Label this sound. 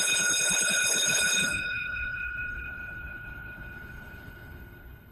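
school bell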